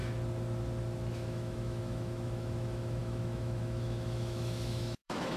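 Steady low machine hum with a few fixed tones in it, the room's background noise, under two faint scratches of a marker pen tracing around a plastic trim ring on plywood. The sound cuts out for a moment about four and a half seconds in.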